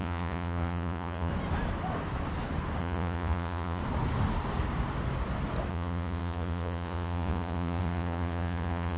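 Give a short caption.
Steady city street noise heard from a moving bicycle: car traffic passing through intersections, with wind on the microphone.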